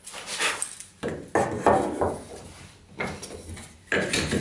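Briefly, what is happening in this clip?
Wooden hand planes handled on a wooden workbench: irregular knocks and short scrapes of wood on wood as a plane is picked up, shifted and set down.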